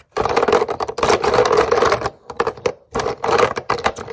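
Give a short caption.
Plastic paint sticks clattering against each other and the sides of a plastic tub as a hand rummages through them: bursts of rapid clicking.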